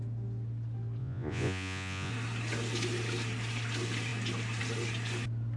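Bathroom sink tap running with water splashing as hands rinse a face over the basin. It comes on sharply about one and a half seconds in and shuts off abruptly about four seconds later.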